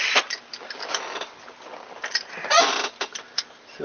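Light clicks and taps of a small metal carburetor body and its parts being picked up and handled. A short hiss cuts off suddenly just after the start, and another comes about three seconds in.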